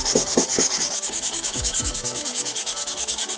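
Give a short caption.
Fast back-and-forth hand sanding with a 320-grit sanding sponge, scuffing the white painted panels of a bench power supply's case to key the surface before repainting.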